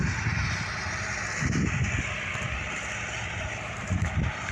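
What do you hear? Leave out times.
Wind gusting against the microphone.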